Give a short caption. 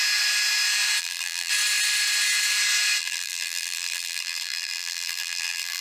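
A benchtop bandsaw running and cutting a small wooden piece, in several abruptly joined stretches.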